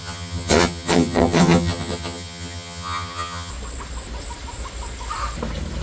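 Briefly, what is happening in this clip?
Chickens clucking in short repeated bursts.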